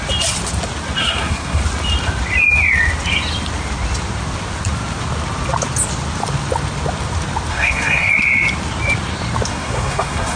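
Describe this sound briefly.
Guinea pigs foraging in dry leaves and bark mulch, heard quietly: soft rustling and nibbling.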